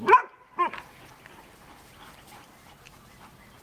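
A dog barks twice in quick succession near the start, the first bark the louder, while several dogs play rough together.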